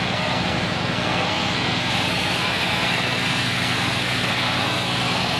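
Spray gun hissing steadily as it sprays finish onto a wooden tabletop, over the constant hum of the motor that drives it.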